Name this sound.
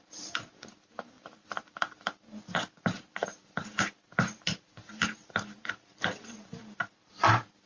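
spoon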